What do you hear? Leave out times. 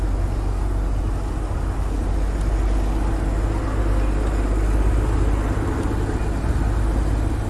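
Steady wind noise on the microphone of a camera on a moving road bike, a deep continuous rumble, mixed with the noise of city traffic and passing vehicles.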